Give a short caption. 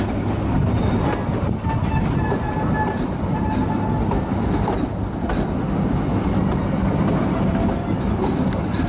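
Passenger train coaches rolling past close by, the wheels clicking steadily over the rail joints with a continuous rumble.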